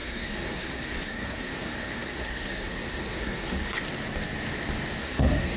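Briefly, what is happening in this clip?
Automatic through-hole component insertion machine running.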